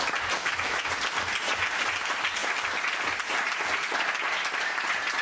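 Audience applauding, a dense steady crackle of many hands clapping.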